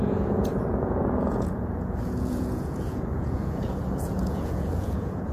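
Steady low background rumble with a faint hum, the kind distant road traffic makes.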